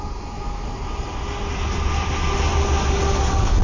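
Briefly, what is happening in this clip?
A train approaching on the rails, its low rumble and rail noise growing steadily louder, with a few faint steady tones over it.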